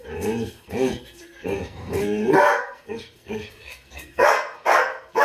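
Labrador retrievers barking: three loud barks about half a second apart near the end, after several drawn-out vocal sounds that rise and fall in pitch.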